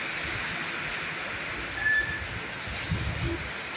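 Steady rain falling on a rooftop concrete terrace and its plants, an even hiss of water.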